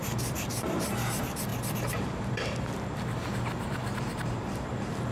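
Pen drawing on paper: quick, faint scratchy strokes, with a louder stroke about half a second in and a few more after.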